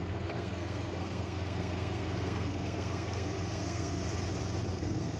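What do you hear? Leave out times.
Farm tractor's diesel engine running steadily at road speed, a loud continuous low drone heard from the driver's seat.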